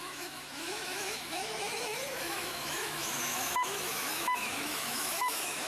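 Several radio-controlled truggies racing on a dirt track. Their motors whine and waver up and down in pitch as they accelerate and slow through the turns. Four or five short, sharp beeps sound in the second half.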